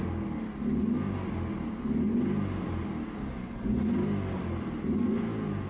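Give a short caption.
A 2003 Mitsubishi Triton's 2.4-litre four-cylinder petrol engine, heard from inside the cab. It idles.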